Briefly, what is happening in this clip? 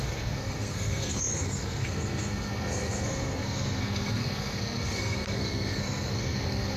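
Steady drone of diesel locomotive engines holding one pitch, with small birds chirping over it again and again.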